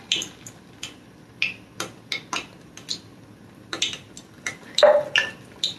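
Hot cooking oil crackling with scattered small pops as spoonfuls of bhalla batter drop in to deep-fry, with one louder click about four and a half seconds in.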